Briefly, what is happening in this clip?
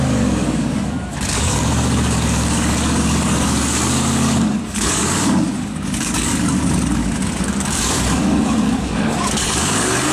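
Off-road rock buggy's engine revving hard under load as it climbs a steep rutted hill, the pitch rising and falling over and over with a few brief drops as the throttle lets off.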